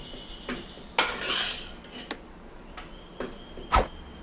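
A metal ladle scraping and clinking against a steel pot as cooked rice is mixed: a scrape about a second in, then a few sharp clinks, the loudest near the end.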